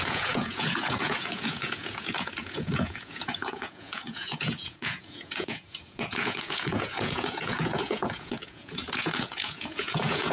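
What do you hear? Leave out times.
Pressed blocks of gym chalk being squeezed and crumbled by hand into powder: a dense, crunchy crackle of many small snaps.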